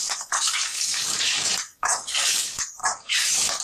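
Metal spatula stirring onions, tomatoes and ground spices in a metal kadai: a run of scraping strokes, with about four sharp clicks where the spatula strikes the side of the pan.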